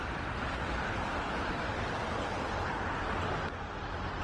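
Steady street traffic on a wet road: car tyres hissing on the wet asphalt, with a tram rolling through the junction.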